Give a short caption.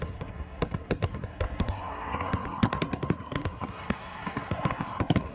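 Fireworks display: many sharp cracks and bangs of bursting shells, one after another, over a continuous low rumble.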